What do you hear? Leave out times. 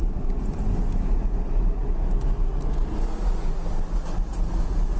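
A Porsche Cayman driving at a steady pace: its engine running under a loud, steady rumble of tyre and road noise.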